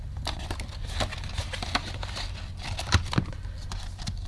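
Paper banknotes rustling and crinkling as they are handled, with the plastic pockets and divider pages of a ring binder being flipped, giving scattered soft clicks and rustles.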